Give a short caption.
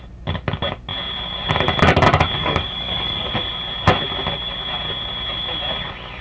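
Canadian General Electric C701 console radio playing through its speaker, with a steady high-pitched whistle throughout.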